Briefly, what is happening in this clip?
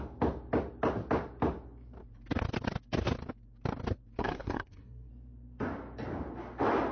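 Claw hammer blows against the log wall.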